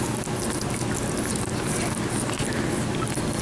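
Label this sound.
puppy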